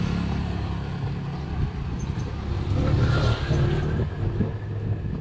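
Motor vehicles passing close by on a street: one engine fades away in the first second, and another comes up and passes about three seconds in.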